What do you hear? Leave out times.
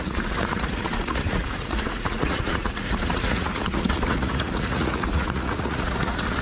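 Specialized Stumpjumper Evo Alloy mountain bike descending rocky, leaf-covered singletrack at speed: continuous tyre rumble and crunch over leaves and stones, with a steady run of small knocks and rattles from the bike over the rough ground.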